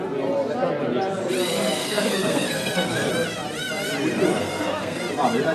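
Lego Mindstorms NXT robot's electric motors whining, the pitch wavering up and down, starting about one and a half seconds in and dying away after about three seconds.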